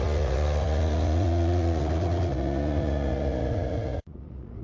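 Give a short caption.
Husqvarna Vitpilen 401 single-cylinder motorcycle engine. First a dyno pull.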